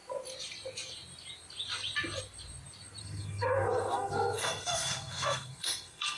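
A man slurping instant noodles with chopsticks from a metal bowl. The slurping is loudest in a rough stretch around the middle, with a few sharp clicks of the chopsticks against the bowl, the strongest about five and a half seconds in.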